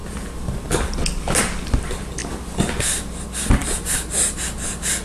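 A baby making short, breathy snorts and huffs through her nose and mouth while chewing and grimacing over her food, in a quick run in the second half. Two sharp taps are heard, about three and a half seconds in and near the end.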